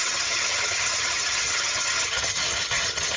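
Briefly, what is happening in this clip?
Gasless flux-cored wire-feed (MIG) welding arc of an M100 Plus multi-purpose welder on steel plate.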